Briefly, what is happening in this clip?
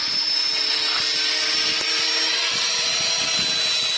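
Radio-controlled model helicopter (scale Hughes 500) in flight, its motor and rotor making a steady high whine that glides up and down in pitch as it manoeuvres.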